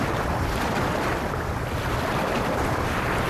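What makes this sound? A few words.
waves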